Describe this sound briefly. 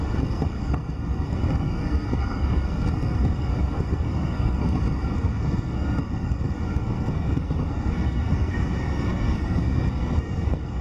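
Sobu Line electric commuter train running at speed, heard from inside the carriage: a loud, steady low rumble of wheels on rails with a faint high whine over it.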